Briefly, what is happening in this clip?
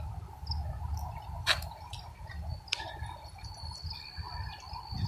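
Crickets trilling steadily at a high pitch over a low, steady rumble.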